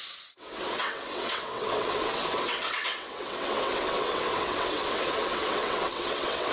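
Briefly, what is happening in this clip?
Hypertherm plasma torch on a robot arm cutting a structural steel beam: a steady hiss with a thin high whine.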